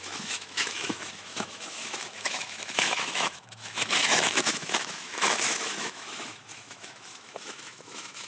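Tissue paper and plastic bubble wrap crinkling and rustling in bursts as a wrapped package is pulled open by hand, loudest around the middle.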